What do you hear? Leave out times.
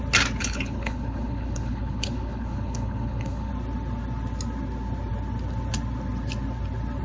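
Scattered light clicks and taps of a smartphone's parts being handled and taken apart.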